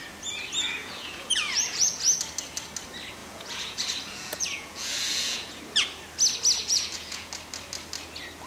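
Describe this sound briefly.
Birds calling and chirping.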